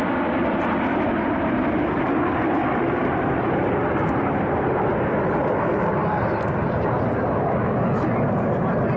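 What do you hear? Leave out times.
A formation of CF-18 Hornet fighter jets flying over.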